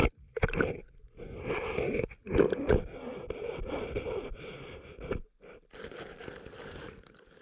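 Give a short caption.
Handling noise of a GoPro in its case as it is pushed down through a hole in the ice: irregular scraping and sharp knocks. The knocks come thick and fast.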